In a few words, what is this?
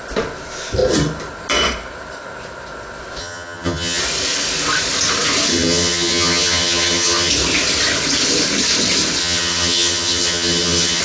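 water tap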